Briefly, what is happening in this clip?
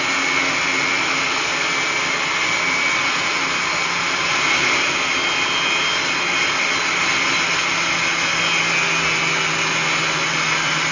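Homemade miniature cut-off saw, a small electric motor spinning a cutting disc, sawing through a thin wooden branch. It makes a steady whine that slowly sags in pitch under load.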